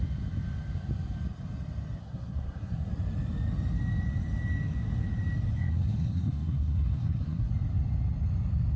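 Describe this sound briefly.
Twin jet engines of an Airbus A320 airliner spooling up for take-off.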